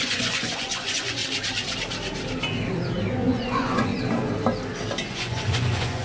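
Hot oil sizzling and crackling in an iron kadai as samosas and vegetable cutlets deep-fry, with a metal wire skimmer stirring and scraping through the oil. The sizzle is loudest in the first second or so, then settles to a softer bubbling crackle.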